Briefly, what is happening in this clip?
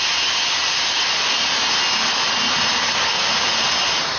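Compressed air hissing steadily through a tire chuck on the valve stem as a freshly plugged car tire is inflated to pressure.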